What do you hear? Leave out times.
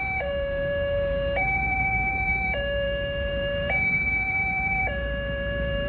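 Railway level crossing warning alarm sounding a two-tone high–low signal.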